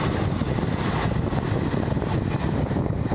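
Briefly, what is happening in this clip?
Passenger train rolling past below: a loud, steady rumble of wheels on the rails.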